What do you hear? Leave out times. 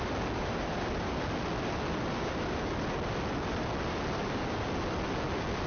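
Steady, loud road and wind noise of a car driving at speed, an even rush of tyre and air noise that does not change.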